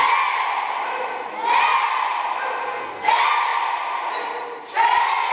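A children's taekwondo class shouting together in unison with each technique of a punching drill, four loud drawn-out shouts about a second and a half apart.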